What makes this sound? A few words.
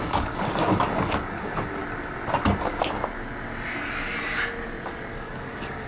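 plastic wrap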